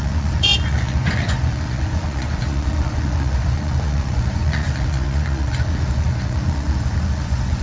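Komatsu crawler bulldozer's diesel engine idling steadily, with a brief high-pitched tone less than a second in.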